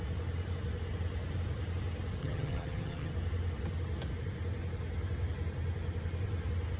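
Light airplane's piston engine and propeller running steadily, heard inside the cabin on final approach as a loud, low, even drone.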